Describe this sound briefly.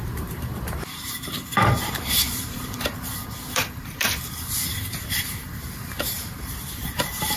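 Kitchenware being handled.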